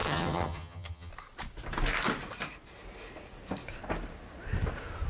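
A door being opened and shut, with several knocks and rustles; the sharpest knock comes near the end.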